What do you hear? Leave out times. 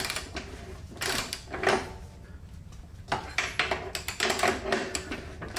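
Socket wrench ratchet clicking in short runs of back-and-forth strokes as a motorcycle's 22 mm rear axle bolt is wound loose, with an occasional knock of metal on metal.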